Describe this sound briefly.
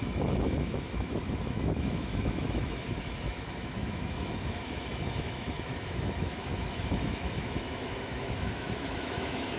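Passenger train hauled by a Newag Griffin (EU160) electric locomotive pulling away and rolling past at low speed: a steady rumble of coach wheels with repeated clicks over rail joints.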